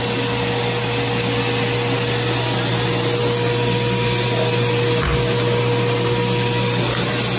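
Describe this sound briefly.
Vacuum cleaner running steadily with its floor nozzle pushed back and forth over carpet: a constant motor hum and airflow hiss, broken by a few sharp clicks.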